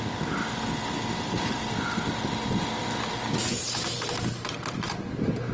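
A steady machine hum cuts off about three and a half seconds in, followed by a short hiss and a quick run of light metallic clicks as a Royal 10 typewriter's typebars are worked back and forth by hand in their segment slots, bars still sticky with old oil after a chemical flush.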